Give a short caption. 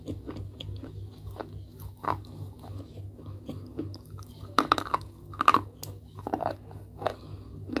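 Close-up crunching and chewing of brittle pieces of baked clay pot being bitten off and eaten.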